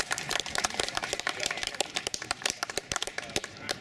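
Scattered applause from a small crowd: many quick, irregular claps.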